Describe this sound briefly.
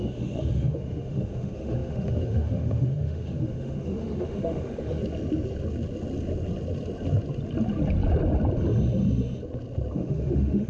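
Underwater sound of a scuba diver breathing through a regulator.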